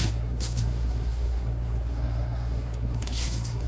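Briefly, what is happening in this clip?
Gloved hands handling a paper dressing packet and a drape: scattered short crinkles, rustles and small clicks over a steady low hum.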